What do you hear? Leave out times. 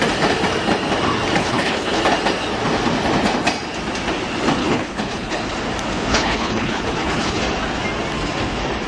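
R160 subway train pulling out of the station.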